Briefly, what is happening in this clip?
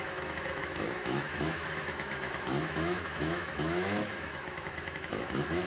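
Honda Dio 50cc two-stroke scooter engine running on a Stihl MS 180 chainsaw carburetor, revving up and falling back again and again.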